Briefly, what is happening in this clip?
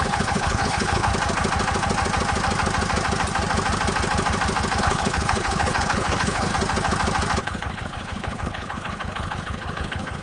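Single-cylinder diesel engine of a công nông three-wheeled farm dump truck idling steadily with even firing pulses.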